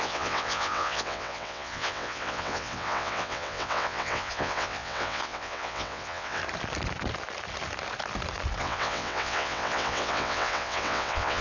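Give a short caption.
Nylon tent fabric and gear rustling as someone moves and handles things inside a small dome tent.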